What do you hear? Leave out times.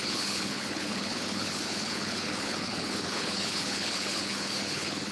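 Helicopters running on a ship's flight deck: steady turbine whine over a low rotor drone.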